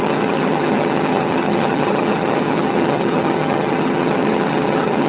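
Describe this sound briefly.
Tata 2518 TC truck's diesel engine running steadily while the air compressor charges the brake air system.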